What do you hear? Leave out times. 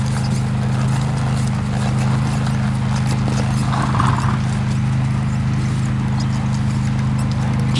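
A horse walking on packed dirt, its hooves giving soft, irregular clip-clop steps over a steady low hum.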